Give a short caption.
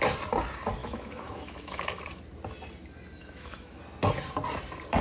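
Irregular clinks and knocks of a metal pot and utensil against cookware as cooked ziti noodles are moved from a stockpot into a crock pot of sauce, a few sharper knocks standing out among softer clatter.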